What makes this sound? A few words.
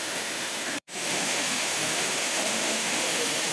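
waterfall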